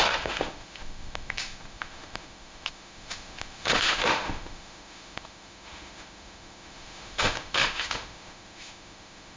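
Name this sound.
plastic packaging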